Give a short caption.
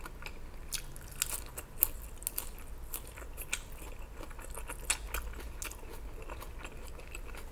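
Close-up mouth sounds of a person eating, with irregular chewing, small wet clicks and light crunches.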